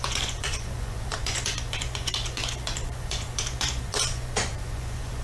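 Typing on a computer keyboard: a quick, irregular run of keystrokes for about four and a half seconds, ending in two louder clicks, over a steady low hum.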